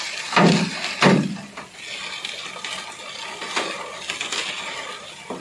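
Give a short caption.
Scattered dull knocks of heavy raindrops on a car's roof and glass, heard from inside the cabin.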